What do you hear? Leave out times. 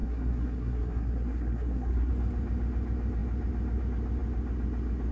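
Ford 5.4L Triton V8 idling steadily, with a knocking noise from the engine that the owner is trying to diagnose and wonders may be rod knock.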